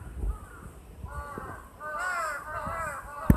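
Crows cawing: a few faint calls at first, then a quick run of harsh caws from about halfway through, with a single sharp knock near the end.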